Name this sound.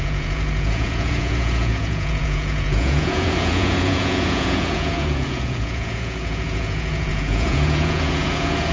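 combine engine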